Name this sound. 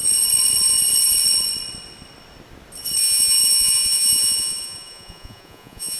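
altar bell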